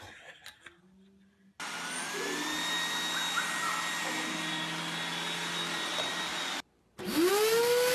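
Vacuum cleaners running. From about one and a half seconds in, a robot vacuum gives a steady whir with a thin whine. After a short break, a louder vacuum cleaner is switched on: its motor whines up in pitch, runs steadily, then begins to wind down near the end.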